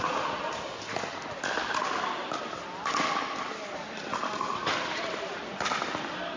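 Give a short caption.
Pickleball rally: paddles striking the hollow plastic ball, sharp pops at irregular intervals, echoing in a large indoor hall, with players' voices throughout.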